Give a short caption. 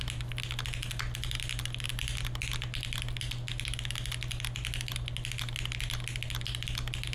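Continuous typing on a Singa Kohaku mechanical keyboard fitted with lubed and filmed Gateron FC switches on a carbon fiber plate: a rapid, unbroken stream of bright, clacky keystrokes that pauses briefly a couple of times. A steady low hum runs underneath.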